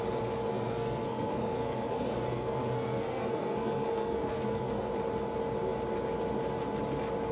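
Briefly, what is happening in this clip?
DQ class diesel locomotive running at the head of a loaded ore train, a steady rumble of engine and wheels on rail.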